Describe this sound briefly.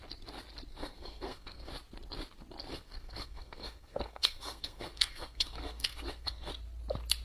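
A person biting into and chewing a crisp, very juicy yacon root, with wet crunching and crackling throughout and several louder bites.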